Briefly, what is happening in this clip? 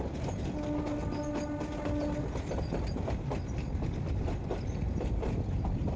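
Passenger train running, heard from an open coach door: a steady rumble and wind with the clatter of wheels over rail joints.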